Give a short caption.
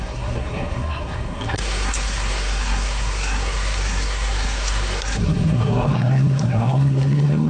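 Banger-racing car engines running in the pits, with voices around.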